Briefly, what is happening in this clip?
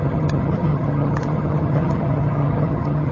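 Volkswagen Golf R's turbocharged four-cylinder engine through a 42 Draft Designs downpipe and Remus cat-back exhaust, cruising at low revs with wind noise from open windows.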